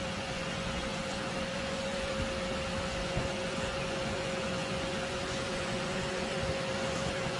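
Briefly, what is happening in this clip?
Vacuum running steadily with a constant motor whine, its hose set into the entrance of an underground yellow jacket nest to suck up the wasps.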